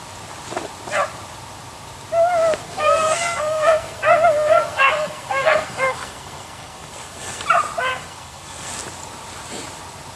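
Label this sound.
beagle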